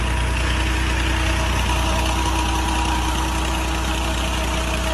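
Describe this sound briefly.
Massey Ferguson 240 tractor's three-cylinder diesel engine running steadily, driving a shaft-coupled tubewell pump. Water gushes from the large delivery pipe into a concrete tank over the engine's steady drone.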